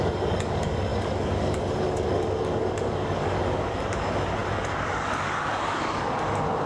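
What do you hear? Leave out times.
Diesel-electric locomotives of a KiwiRail freight, led by a DFT-class unit, approaching and passing slowly with a steady low engine rumble.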